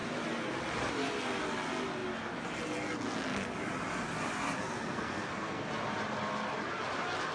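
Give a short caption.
A pack of late model stock cars racing, their V8 engines running loud throughout. Engine pitch rises and falls again and again as the cars pass close by and brake and accelerate through the turns.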